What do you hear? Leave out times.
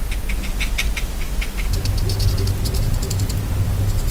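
Watercolour brush dabbing paint onto paper, heard as faint, irregular soft ticks.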